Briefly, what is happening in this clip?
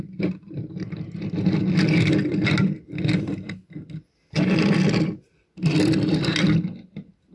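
Die-cast metal toy cars being handled and moved on a wooden table, scraping and clinking in several irregular bursts with short pauses between them.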